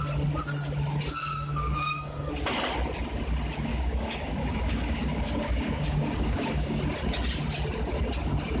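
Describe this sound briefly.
Forging press and shop machinery running loudly during hot die forging of hooks: a steady low hum with frequent metal clanks and knocks.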